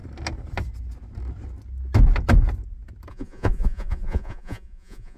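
A plastic dash trim bezel holding an aftermarket double-DIN car radio being pushed into a car's center dash, with a series of plastic clicks and knocks; the two loudest come close together a little over two seconds in.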